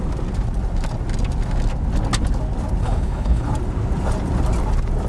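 Inside a Jeep driving over a rough dirt road: a steady low rumble of engine and road noise, with scattered knocks and rattles from the bumps.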